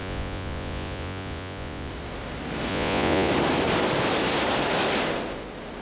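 Fast, churning river water rushing, swelling louder about two and a half seconds in and easing off near the end.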